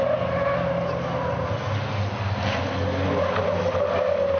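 Diesel engine of a MAN racing truck running steadily under power as it laps the circuit, a continuous low drone with a steady higher whine above it.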